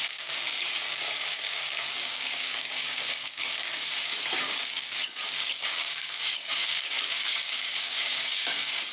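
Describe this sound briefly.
Carrot and beetroot strips sizzling in hot oil in a metal kadhai, with the scattered clicks and scrapes of a spatula stirring them against the pan.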